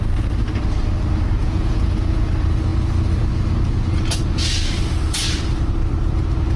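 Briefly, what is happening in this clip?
Volvo B9TL double-decker bus running, heard from inside the cabin, with a steady engine and road rumble. Over it.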